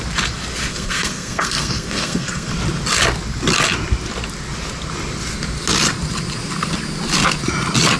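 Fillet knife scraping and slicing along a gar's hard, scaly skin as the fish is skinned: about nine short scraping strokes at uneven intervals, the loudest pair about three and three and a half seconds in.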